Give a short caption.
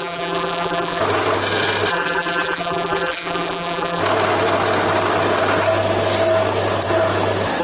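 Mini lathe running with its spindle turning while a twist drill in the tailstock bores out a gear held in the chuck.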